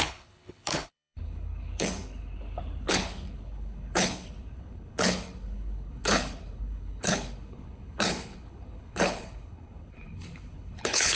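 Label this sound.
slime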